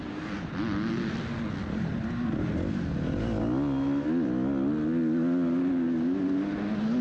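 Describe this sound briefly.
KTM 250 SX-F four-stroke motocross engine heard from on board at race pace, its revs rising and falling constantly through gear changes and bumps, with wind rushing over the microphone.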